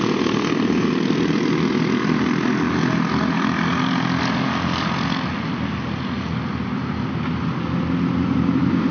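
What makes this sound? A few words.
go-kart engine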